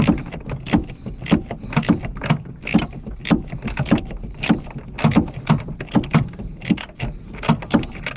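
Ratchet spanner being worked to tighten the ABS bracket bolts, a sharp click with a short knock at each stroke, about two a second.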